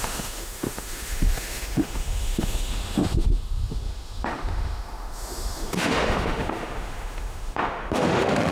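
Weco Fantastic 4 single-shot shell tube (Bombenrohr) being fired: the lit fuse hisses, a heavy low thump about three seconds in launches the shell, a sharp bang follows about two and a half seconds later, and a loud rush of noise fills the last second.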